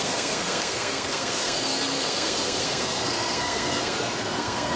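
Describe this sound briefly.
Automatic tunnel car wash heard from inside the car: a steady rush of spraying water and wash machinery.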